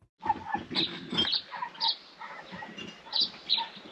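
Outdoor ambience with birds calling: short chirps repeating every half second or so, some high and some lower, over a light steady background noise.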